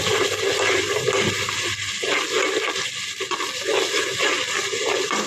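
Chopped onions and whole cumin seeds frying in hot oil in a pan, sizzling steadily, while a metal slotted spatula stirs and scrapes them around in short, irregular strokes.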